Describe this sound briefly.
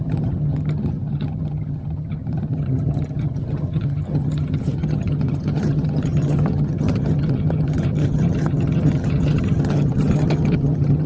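Car driving over an unpaved street, heard from inside the cabin: a steady low engine and tyre rumble that swells and eases with speed, with scattered light clicks and knocks.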